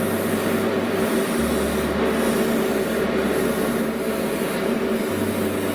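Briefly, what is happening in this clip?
Airbrush spraying a coat of semi-gloss clear varnish: a steady hiss of air and paint, with a steady hum under it, starting right as the spraying begins.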